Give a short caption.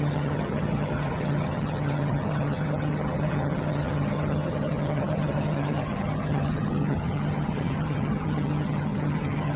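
Steady low drone of a river vessel's engine heard from its own deck, with an even rush of water and wind noise.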